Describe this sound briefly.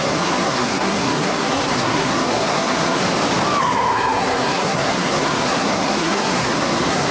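Steady rushing of whitewater rapids.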